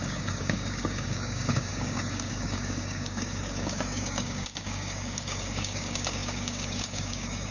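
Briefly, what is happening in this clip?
Crawler excavator's diesel engine running steadily over water rushing through a breach in a beaver dam.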